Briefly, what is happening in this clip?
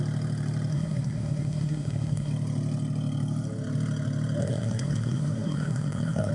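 Porsche 992 GT3's 4.0-litre flat-six idling steadily through a Tubi Style aftermarket exhaust, a deep, even note with no revving.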